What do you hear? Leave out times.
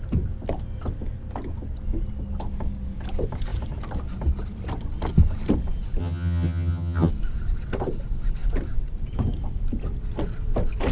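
Small waves slapping against the hull of a fiberglass bass boat: a steady run of irregular knocks over a low rumble.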